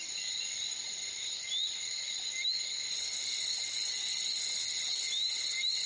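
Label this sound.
insects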